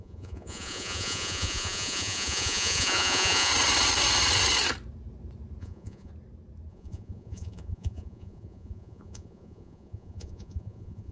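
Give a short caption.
Cordless drill with a small bit running, drilling out a screw stud broken off inside a model locomotive's chassis.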